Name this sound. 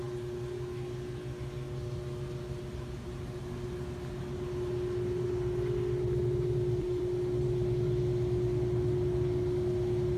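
drone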